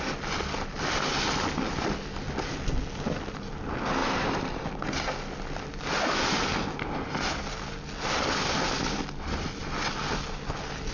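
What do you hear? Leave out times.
A large car wash sponge soaked with detergent being squeezed over and over.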